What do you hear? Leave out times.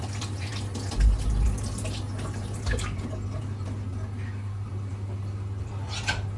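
Marinated fish steaks starting to fry in a pan.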